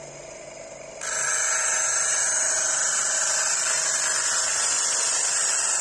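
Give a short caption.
Electric bench grinder with stacked abrasive wheels starting and running with a steady hum, while a handle blank is pressed against a wheel to shape it: a loud grinding hiss in long passes.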